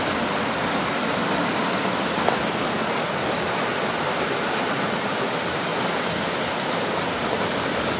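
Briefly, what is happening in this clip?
Shallow rocky creek rushing over stones in small rapids: a steady, even rush of water.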